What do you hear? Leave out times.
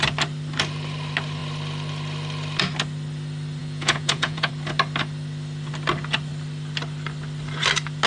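Mechanical clicks and clunks of the piano-key transport buttons and cassette compartment of a Grundig TSC 350 cassette deck being pressed and released, about a dozen at irregular intervals.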